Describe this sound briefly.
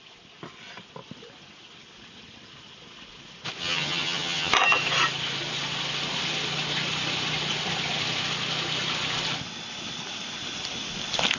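A pot of water boiling: a steady bubbling hiss.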